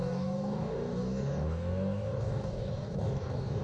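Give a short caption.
Car engine revving hard.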